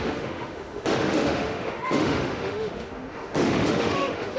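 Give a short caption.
Fireworks display.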